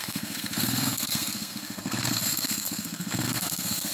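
Two-wheel-drive Honda ATV engine running at low revs and picking up in short throttle surges about three times, with brush and twigs crackling and snapping under the machine.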